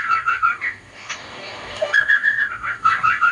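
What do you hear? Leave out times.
Elf owl calling.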